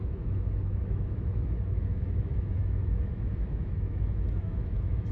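Steady low rumble of a car driving at speed on an asphalt road, engine and tyre noise heard from inside the cabin.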